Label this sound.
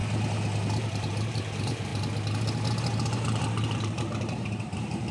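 car engine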